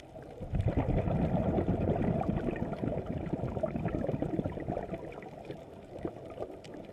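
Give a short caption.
Muffled underwater water noise picked up by a GoPro in its waterproof housing.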